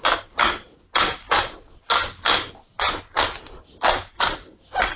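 Hand-twisted pepper mill grinding black pepper, a steady run of short crunching clicks about two to three a second.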